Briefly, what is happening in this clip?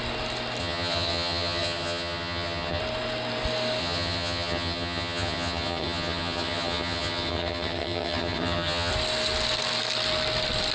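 Shark Navigator upright vacuum running over carpet: a steady motor whine under a rushing airflow.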